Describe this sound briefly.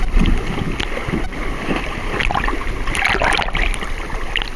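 Seawater sloshing and splashing against a handheld camera at the surface, with short clicks and splashes.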